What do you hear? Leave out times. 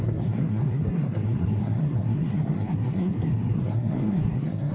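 Airliner cabin noise during the climb after takeoff: a steady low rumble of the jet engines and rushing air.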